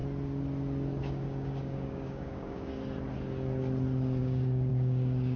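A low, steady engine hum that runs throughout, its pitch shifting slightly about three and a half seconds in.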